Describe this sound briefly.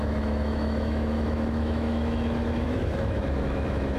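Wind rushing over the microphone of a motorcycle on the move, with the BMW R 1250 GS's boxer-twin engine running at a steady road speed underneath.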